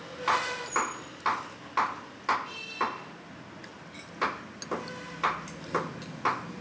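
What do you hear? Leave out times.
Utensils clinking and scraping against a ceramic bowl as noodles are stirred and mixed.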